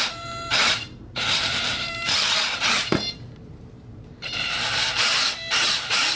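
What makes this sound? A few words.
servo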